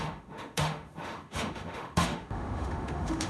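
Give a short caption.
Orange-and-white cat pawing at a plastic cat-door flap.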